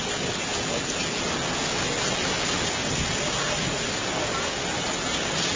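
Heavy wind-driven rain in a tropical cyclone, a steady rushing noise with no let-up.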